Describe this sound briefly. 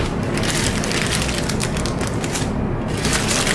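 A few faint clicks.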